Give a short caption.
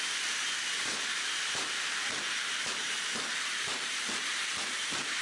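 Jet engines of jet-powered drag-show 'trains' running hard: a loud, steady hiss full of crackle, with a thin high whine through it.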